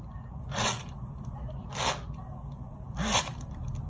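Thin clear plastic bag crinkling as it is squeezed and twisted in the hands, in three short rustles about a second apart.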